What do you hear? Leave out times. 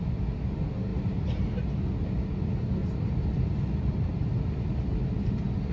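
Airbus A321neo cabin noise while taxiing: a steady low rumble from the engines at idle and the wheels rolling on the taxiway.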